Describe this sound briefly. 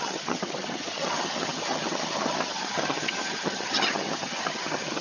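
Small wooden clicks and knocks of a handmade wooden cigarette box being worked by hand, its side pin pushed and its tray sliding, over a steady hiss.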